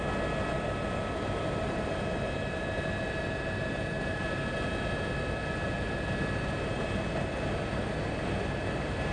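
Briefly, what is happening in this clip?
Helicopter in cruising flight heard from inside the cabin: a loud, steady engine and rotor noise with several constant whining tones held over it.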